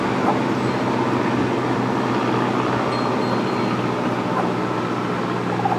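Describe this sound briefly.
Steady background hum with a low drone.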